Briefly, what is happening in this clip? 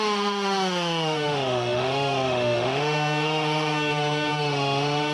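Husqvarna 550 XP two-stroke chainsaw running at high revs while cutting spruce limbs. Its engine note sags as the chain bites into each cut and climbs again, with a few brief lulls between cuts.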